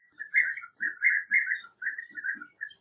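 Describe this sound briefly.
European bee-eater calls: a dense, near-continuous run of rapid rolling, chirping notes at a steady pitch, with two short pauses late on.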